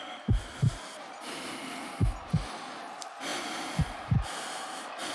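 Paired low thumps like a heartbeat, a double beat repeating about every 1.7 seconds, over a steady hiss.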